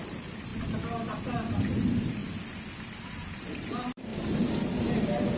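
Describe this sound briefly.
Heavy monsoon rain falling steadily, with deep thunder rolling almost throughout.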